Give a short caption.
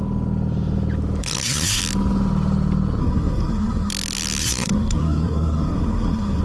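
Line-counter trolling reel rattling in three short bursts as a hooked fish is fought, over the steady drone of the boat's outboard motor trolling.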